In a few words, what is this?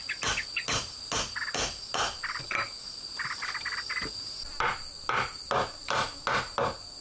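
hammering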